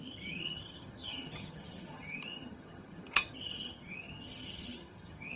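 Small birds chirping in the background, a series of short rising chirps. About halfway through there is one sharp click, the loudest sound, from the wooden slingshot being handled.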